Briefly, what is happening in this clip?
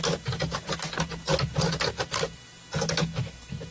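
Typing on a computer keyboard, faint: a quick run of keystrokes, a short pause, a few more keys.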